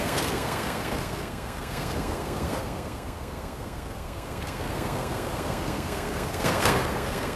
Canet den Berenguer, Valencia, Spain - LIQUID WAVE Agitated Sea, Medium Waves, From 5m in the Water
Canet de Berenguer, SPAIN
Beach at night, recorded in the water at 5m from the beach
REC: Sony PCM-D100 ORTF
7 August 2018